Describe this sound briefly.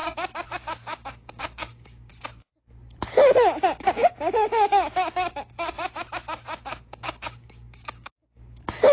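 A baby laughing.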